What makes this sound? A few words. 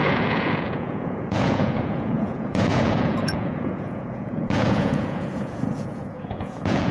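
fireworks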